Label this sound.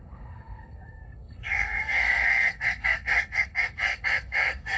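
chicken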